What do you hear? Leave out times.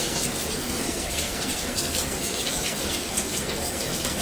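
Heavy rain falling steadily, with many separate drops splashing close by.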